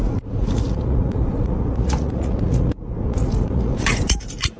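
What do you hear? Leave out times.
Fingers picking through rice and chicken on a metal tray, with soft crackling and clicking handling sounds over a low steady car-cabin rumble.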